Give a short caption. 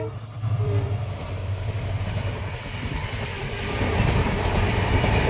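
Indian Railways WDP-4D diesel locomotive, with a 16-cylinder EMD 710 two-stroke engine, approaching at speed with a low engine rumble.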